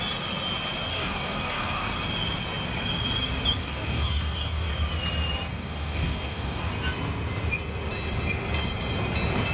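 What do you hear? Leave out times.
Streamlined passenger cars of an excursion train rolling past close by, their steel wheels squealing in several steady high tones over a low rumble of wheels on rail.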